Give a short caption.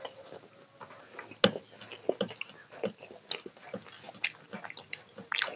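Rice and cauliflower curry being kneaded and mixed by hand on a steel plate: irregular wet squishes and clicks of fingers against the metal, mixed with close-miked chewing.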